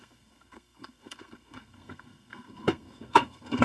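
Small hard-plastic toy pieces being handled and pushed together: faint scattered clicks and taps, with a couple of sharper clicks about three seconds in.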